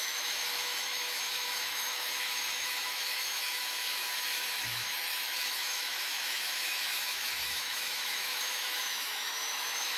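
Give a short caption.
Handheld electric rotary tool whining steadily at high speed while its improvised sandpaper head sands the inside of a charango's wooden body.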